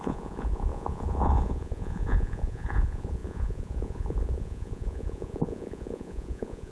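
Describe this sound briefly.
Muffled underwater rumble and irregular knocking picked up by a submerged camera, with a few sharp thumps.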